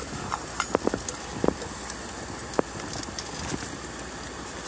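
Handling sounds: about five sharp clicks and knocks of small objects being moved, bunched between a half and two and a half seconds in, over a steady low background rush.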